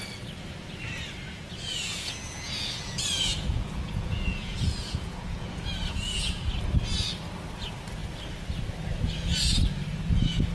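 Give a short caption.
Blue jays giving short calls again and again.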